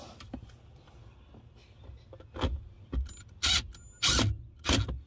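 A run of loud clunks and knocks, about five of them in the second half, the loudest around four seconds in, over a faint background.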